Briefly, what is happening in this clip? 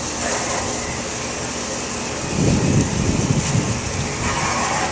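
Garden hose spray nozzle on full pressure, a steady hiss of water washing through the outdoor AC condenser's coil fins to clear out the gunk.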